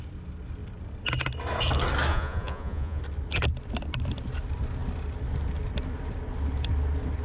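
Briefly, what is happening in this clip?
A mountain bike being ridden, heard from a GoPro riding along: a steady low rumble of wind and tyres.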